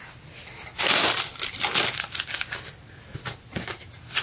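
Crinkly packing paper from a cat subscription box rustling and crackling as a Burmese cat pushes its head into it. A loud burst of crinkling comes about a second in, followed by a run of crinkles and then scattered single crackles.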